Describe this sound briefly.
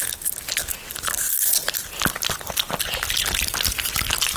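Italian greyhounds crunching and chewing popcorn right at a microphone, in irregular bursts of sharp crunches.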